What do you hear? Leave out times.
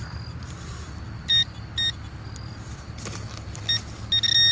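Handheld metal-detecting pinpointer beeping as it is swept along the side of a dig hole.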